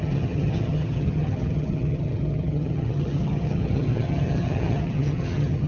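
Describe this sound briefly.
Off-road buggy's engine running under way, with the rumble of the ride.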